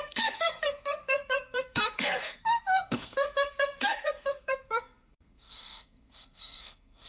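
A quick run of short pitched vocal notes and mouth clicks. After a brief pause, a high-pitched mouth whistle in about seven short, evenly spaced chirps, a beatboxer's imitation of a cricket chirping.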